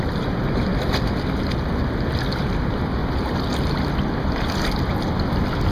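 Steady wind rushing over the microphone and water washing around a kayak being paddled, with a few light paddle splashes.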